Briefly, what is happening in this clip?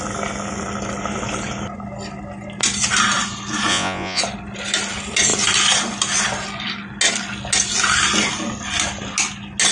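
Metal spatula scraping and clinking against the inside of a stainless steel pressure cooker as black-eyed peas and potato cubes are stirred into thick masala.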